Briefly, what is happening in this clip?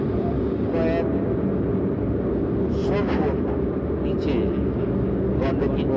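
Steady engine and road noise inside the cabin of a vehicle driving on a rough dirt road, with short bursts of voices a few times.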